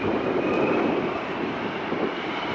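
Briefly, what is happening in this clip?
Jet airliner's engines running loud as it passes.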